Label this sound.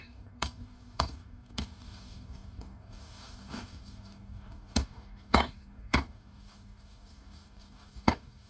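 knocks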